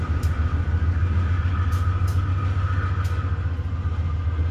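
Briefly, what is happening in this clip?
GE AC44i diesel-electric locomotives running under power close by, a deep steady engine drone with a steady high whine above it. Sharp clicks come here and there as the wheels cross rail joints, and the sound eases slightly as the consist moves on.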